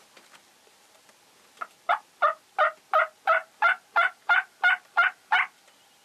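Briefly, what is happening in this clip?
Wild turkey hen yelping: a few single yelps.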